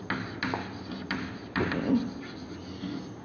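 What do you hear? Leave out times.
Chalk writing on a chalkboard: irregular scratching strokes and sharp taps as letters are written.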